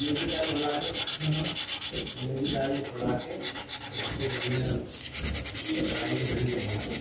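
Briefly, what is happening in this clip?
Colored pencil scratching back and forth on drawing paper in rapid, even strokes as an area is shaded in; faint.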